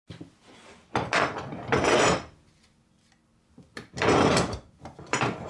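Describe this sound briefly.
Workbench vise being tightened on a plywood jig part: scattered wooden knocks and clunks from the part and the vise handle.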